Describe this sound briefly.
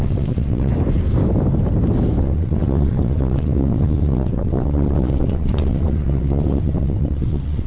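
Wind buffeting the microphone of a camera carried on a moving bicycle: a steady, loud low rumble.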